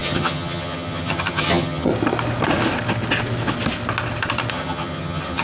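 Thermal paper on a cardboard backing being handled and lifted out of a microwave oven: irregular light taps, clicks and paper crinkles, the loudest about one and a half seconds in, over a faint steady hum.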